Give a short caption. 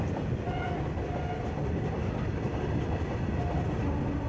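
A WAG7 electric locomotive hauling loaded BOXN open wagons passes at speed.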